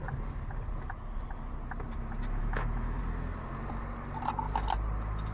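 Car running at low speed, heard from inside the cabin: a steady low engine and tyre hum, with scattered light clicks and knocks and a sharper knock about five seconds in.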